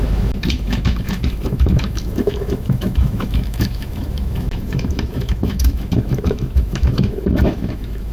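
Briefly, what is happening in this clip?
Glitter slime full of sequins and beads being pressed and stretched by hand.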